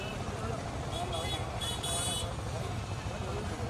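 Outdoor crowd ambience: faint background voices over a steady low rumble.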